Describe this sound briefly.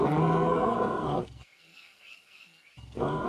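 Lion roaring.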